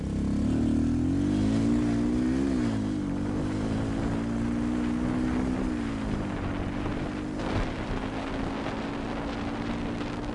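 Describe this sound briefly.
Stop-and-go road traffic: engines idle with a steady low rumble while several vehicle horns sound.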